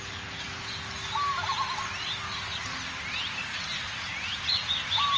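Birds calling and chirping over a steady background hiss: a lower warbling call about one and a half seconds in and again about five seconds in, with quick rising chirps between.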